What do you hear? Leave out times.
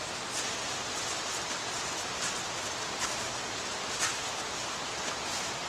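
Steady hiss of noise, with a few faint crackles scattered through it.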